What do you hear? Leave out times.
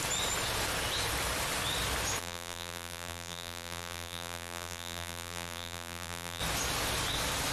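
Steady rain falling.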